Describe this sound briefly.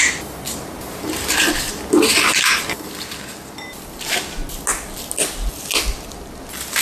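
Kitchen food-prep sounds: a knife cutting young ginger and purple perilla leaves on a cutting board in short separate strokes, with handling in between.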